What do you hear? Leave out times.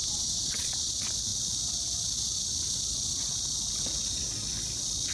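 A chorus of cicadas makes a steady, high-pitched buzz.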